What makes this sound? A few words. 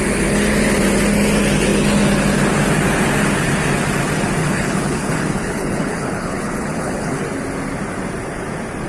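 bus engine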